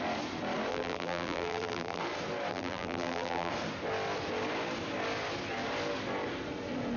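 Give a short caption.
Ford Mustang doing a burnout with its rear tyres spinning: the engine revs up and down repeatedly over the noise of the tyres squealing against the pavement. Voices from the onlooking crowd are heard alongside.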